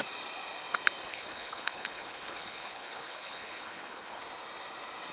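Steady outdoor background hiss, with a few short, sharp clicks and taps about one to two seconds in.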